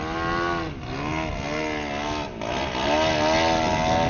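Engine and propeller of a giant-scale (42%) RC aerobatic plane running hard, its pitch rising and falling over and over as the throttle is worked.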